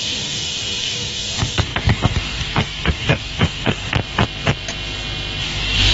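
Steady electrical hum and hiss, with a run of about a dozen sharp clicks, roughly three a second, starting about one and a half seconds in. A louder buzz comes in near the end.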